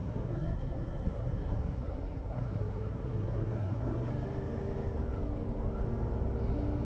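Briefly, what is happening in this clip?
Motorcycle engine running, heard from on board the bike while riding slowly through a town.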